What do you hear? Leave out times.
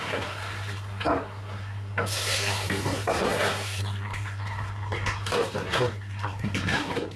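Dishes being washed by hand in a stainless steel kitchen sink. The tap runs in short bursts, with plates, a metal bowl and cutlery clattering in between.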